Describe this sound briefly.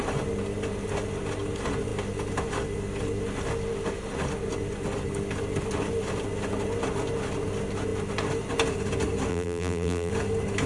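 Hoover Dynamic Next washing machine drum turning in the Cottons 40°C main wash: a steady motor hum with wet laundry sloshing and knocking as it tumbles.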